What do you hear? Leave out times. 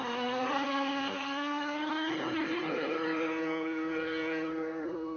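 RC paramotor's propeller motor running up.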